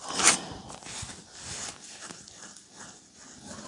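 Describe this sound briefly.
Hard plastic graded-card slabs being handled: a few sharp clicks and faint rubbing as the cases are picked up, turned over and set down.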